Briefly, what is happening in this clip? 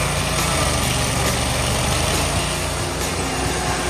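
Carlton tracked stump grinder running loud and steady, its engine droning while the spinning cutter wheel grinds a stump down into the soil.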